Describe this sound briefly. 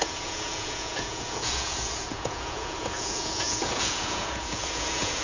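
Fogging machine hissing steadily as it sprays disinfecting mist through its hose, swelling a couple of times.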